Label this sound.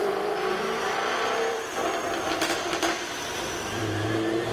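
car engine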